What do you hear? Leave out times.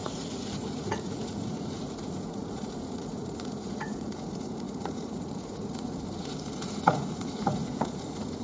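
Yabby tails frying in butter and garlic in a non-stick pan: a steady high sizzle, with light clicks and scrapes of a fork turning them against the pan.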